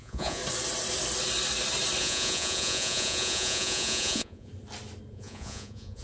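Kitchen faucet running into a stainless steel sink and over a dishcloth held under the stream: a steady rush of water that grows a little louder, then cuts off suddenly about four seconds in.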